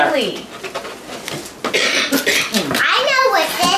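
A young child's high-pitched voice and adult speech, with a short rustle of gift wrapping paper and packaging about two seconds in.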